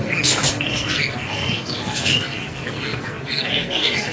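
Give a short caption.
Budgerigar chicks chirping in a quick, high, continuous chatter.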